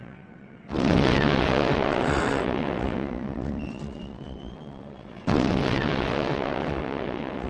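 Two heavy explosions of artillery fire, about four and a half seconds apart, each starting suddenly and fading slowly over several seconds. A faint rising whistle sounds between them and again near the end.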